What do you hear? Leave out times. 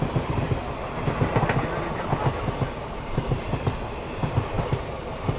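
Nizamabad–Pandharpur passenger train passing close by on the adjacent track, its wheels clattering over the rail joints in a fast, even clickety-clack over a steady rush of air and rolling noise.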